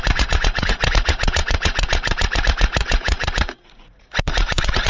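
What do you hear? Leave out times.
Airsoft rifle firing on full auto.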